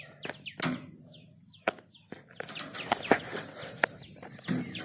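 Irregular light metallic clicks and knocks of hand tools working on a combine harvester's header reel drive and its rusted, jammed chain adjustment, with faint bird chirps in the background.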